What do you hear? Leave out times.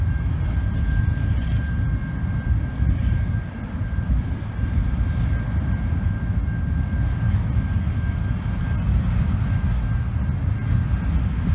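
Double-stack intermodal train of container-loaded well cars rolling steadily past: a continuous low rumble of wheels and cars, with a thin steady high-pitched tone over it.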